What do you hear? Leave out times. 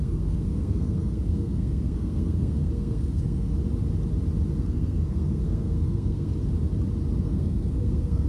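Cabin noise of a Boeing 737-500 on final approach with flaps extended: a steady low rumble of its CFM56 engines and airflow, with a steady hum running through it.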